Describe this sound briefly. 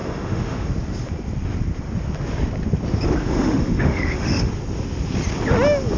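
Wind buffeting the microphone of a camera carried by a skier moving downhill: a steady low rumble that gusts louder now and then.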